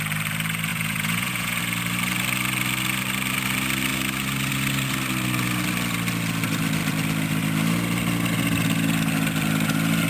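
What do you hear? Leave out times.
Motorized hang glider trike's engine and pusher propeller running steadily at low power while the trike rolls on the ground, its pitch rising briefly a few times as the throttle is opened a little.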